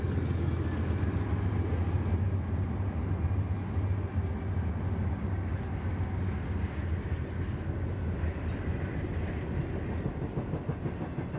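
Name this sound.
freight train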